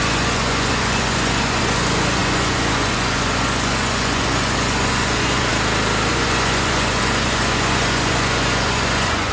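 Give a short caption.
Tractor engine running at a steady speed.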